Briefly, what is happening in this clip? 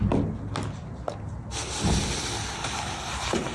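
Handling noise from a plastic stud finder: a handful of scattered clicks and light knocks as it is gripped and set against a wall.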